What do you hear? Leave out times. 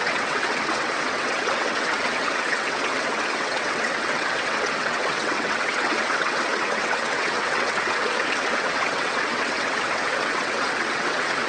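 Running water of a small stream: a steady, even rush.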